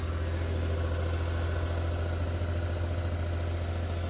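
Honda Acty Street kei van's small three-cylinder engine idling steadily, heard close up from beneath the van, running fine just after an oil change and new spark plugs and wires.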